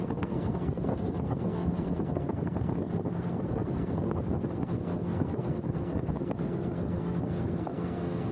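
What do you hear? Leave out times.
Speedboat engine running steadily at speed, with water rushing along the hull and wind buffeting the microphone.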